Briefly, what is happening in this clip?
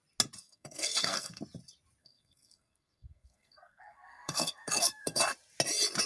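Metal ladle scraping and clanking against a steel kadai in several separate bursts as fried small fish are scooped out of the pan.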